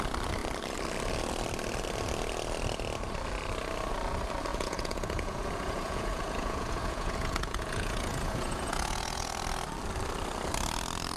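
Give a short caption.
Mini bike engines running in a group ride through city traffic, with wind rushing over the microphone. The engines rev up and down a couple of times.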